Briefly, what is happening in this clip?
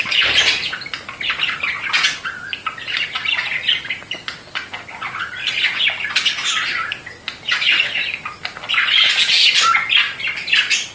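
Budgerigars chattering and warbling in a near-continuous stream, with wing fluttering and rustling as one bird bathes in wet cat grass.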